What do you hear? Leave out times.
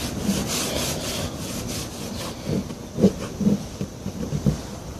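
Fingertips rubbing over a car door panel, feeling for a dent, with a few light taps and clicks of handling.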